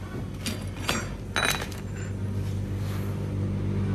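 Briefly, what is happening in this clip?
A few light metallic clinks as the removed magneto flywheel and its starter-clutch gear are handled and set down.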